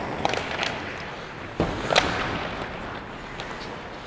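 Ice hockey play: skate blades scraping the ice under a steady hiss, with sharp clacks of sticks and puck, the loudest two close together about two seconds in.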